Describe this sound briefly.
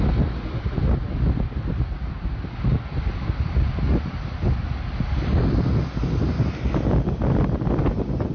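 Wind buffeting the microphone over the road and engine noise of vehicles driving along a highway.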